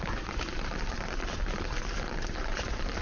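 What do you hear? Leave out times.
Steady light rain pattering on an umbrella, a constant hiss dotted with many small drop hits.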